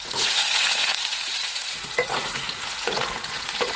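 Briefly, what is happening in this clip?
Potato chunks sizzling in hot oil in a kadai.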